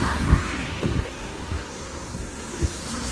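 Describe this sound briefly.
Cars driving past close by through wet slush: a low engine hum and the hiss of tyres churning slush.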